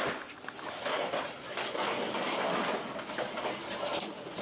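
Irregular clattering and tapping of hard objects: a quick string of knocks and clinks.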